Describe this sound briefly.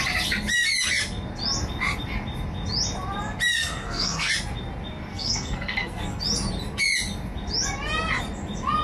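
Birds calling: a steady run of short rising chirps.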